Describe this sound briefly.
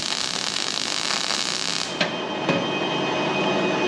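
Gas-shielded MIG welding arc from a Snap-on welder, crackling and sizzling in two runs.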